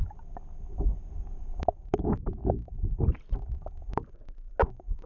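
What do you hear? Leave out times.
Muffled underwater sound of a submerged action camera in lake water: a low rumble and gurgling, with frequent knocks and sloshes as water moves around the housing.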